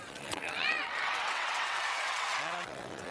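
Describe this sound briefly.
Tennis rally on an indoor court: the sharp pops of the ball off the rackets and the court.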